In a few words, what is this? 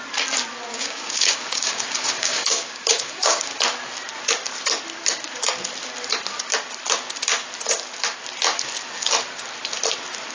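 slime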